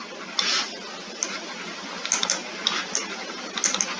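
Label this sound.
stylus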